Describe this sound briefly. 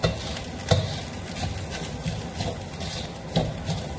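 Spatula scraping and knocking against a steel wok in irregular strokes as fried rice is stirred and turned, over a steady sizzle of the rice frying in oil.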